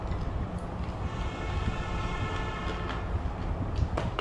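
Steady rumbling noise, with a few sharp clicks near the end as the plastic lid is worked off a small metal food container.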